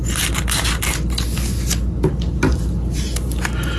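Scissors cutting open a trading-card pack: a run of quiet, irregular snipping clicks as the blades work across the top of the wrapper.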